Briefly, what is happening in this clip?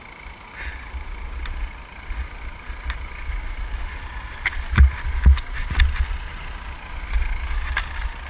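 Skis sliding and scraping over thin, patchy snow with grass showing through, with a low wind rumble on the body-mounted camera's microphone.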